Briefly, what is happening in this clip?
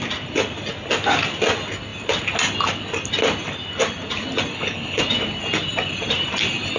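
Close-up eating sounds of a person eating a rice meal by hand: irregular sharp, wet clicks and smacks of chewing, with fingers mixing rice on a ceramic plate.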